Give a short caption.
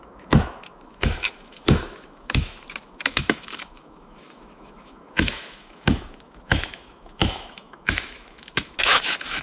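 Wood being worked by hand for a shelter: a run of sharp wooden knocks.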